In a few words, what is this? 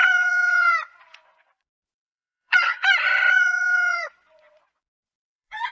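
farm animals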